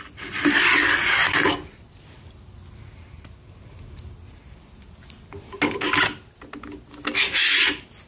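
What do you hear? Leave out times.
Evinrude 40 HP water pump housing, plastic, rubbing and scraping as it is worked down over the drive shaft and rubber impeller.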